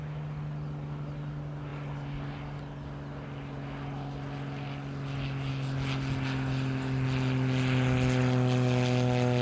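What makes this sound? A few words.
propeller plane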